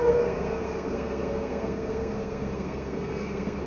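Steady drone of motor traffic, with a brief louder tone in the first half-second.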